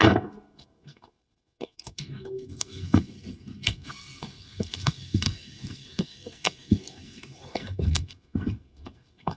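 Foam adhesive dimensionals being peeled off their backing sheet by hand: quiet scattered clicks and taps, with a stretch of crinkly rustling of the backing sheet in the middle.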